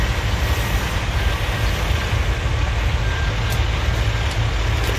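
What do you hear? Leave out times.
A heavy engine running with a steady low rumble, with a few faint thin tones above it.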